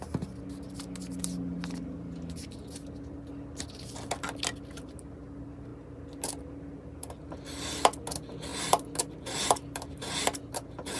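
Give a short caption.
Craft knife blade drawn along a metal ruler, slicing kraft paper into thin strips on a cutting mat: a quick series of short scraping cuts with small clicks and taps, sped up to double speed.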